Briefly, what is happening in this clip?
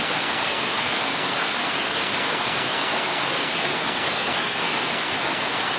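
Waterfall: water falling and splashing in a steady, even rush, hissy and bright rather than deep.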